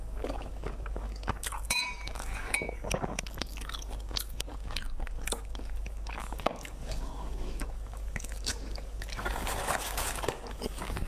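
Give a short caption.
Close-miked bites into and chewing of a dark rice sausage: wet chewing with many quick mouth clicks and smacks.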